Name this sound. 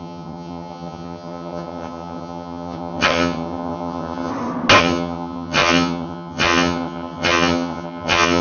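hammer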